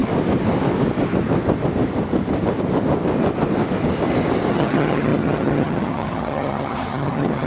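Traffic on a bridge: a steady rumble of passing cars, a motorcycle and a city bus beside a commuter train crossing on the rail track. Around two-thirds of the way through, a passing vehicle's engine note falls in pitch.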